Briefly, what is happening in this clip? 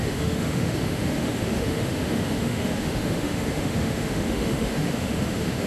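River water rushing over rocks: a steady, unbroken rushing noise.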